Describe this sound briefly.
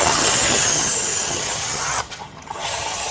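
Aerosol brake cleaner hissing from a can's straw nozzle onto a drum brake assembly in two long bursts.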